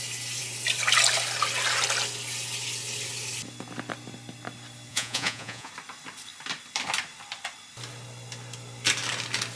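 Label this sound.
water tap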